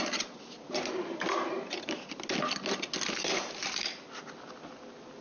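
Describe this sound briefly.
Hand rummaging through a drawer of tools and utensils.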